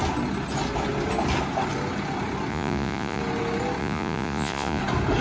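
Automated side-loader garbage truck's diesel engine running steadily while the lifting arm works. Near the end comes a cluster of clunks and rattles as the cart is tipped into the hopper, the loudest part.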